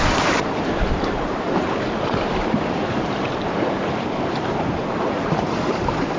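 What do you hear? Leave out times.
A small mountain stream rushing over stones in a shallow riffle: a steady hiss of running water.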